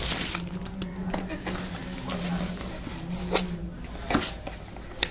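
Cardboard packaging being handled: a trimmer's inner box slid open, with light rustling and a few sharp clicks and knocks of card and plastic, over a steady low hum.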